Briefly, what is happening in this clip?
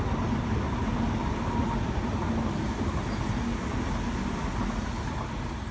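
A double-deck electric suburban train passes through the station, building to a steady rumble with a faint hum.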